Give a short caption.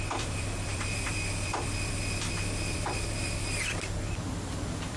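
A small electric screwdriver's motor gives a faint steady high whine while driving a cap screw into a crankshaft bearing cap of a metal model V8 engine.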